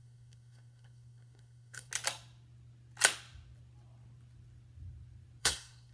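Nerf blaster being handled and fired: a quick cluster of plastic clicks about two seconds in, then a sharp snap a second later, the loudest, and another sharp snap near the end.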